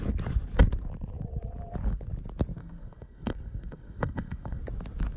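Handling noise from a hand-held phone camera being moved about: irregular sharp knocks and clicks over a low rumble.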